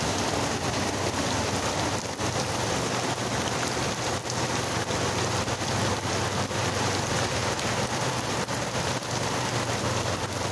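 Hail and rain falling on wet asphalt and paving stones: a steady dense patter shot through with many small sharp ticks of hailstones striking the ground.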